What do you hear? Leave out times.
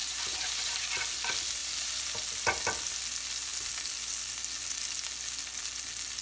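Cumin seeds and chopped green chilies sizzling steadily in hot butter in a non-stick pan.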